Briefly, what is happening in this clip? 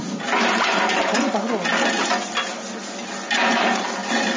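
Motor-driven groundnut stripping machine running while bunches of peanut plants are swirled in its drum.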